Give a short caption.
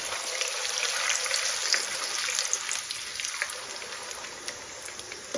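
Puri frying in shallow hot oil in a frying pan: a sizzle of fine crackles that slowly dies down.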